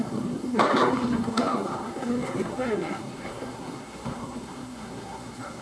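Candlepins clattering as the bowling ball strikes them about half a second in, under a shouted "yeah" and voices. After that only a steady low background hum remains.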